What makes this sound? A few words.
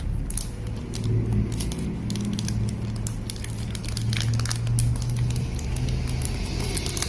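plastic bag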